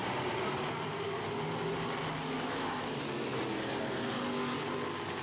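Engines of a pack of dirt-track stock cars racing at speed, several loud engine notes overlapping and rising and falling as the cars pass.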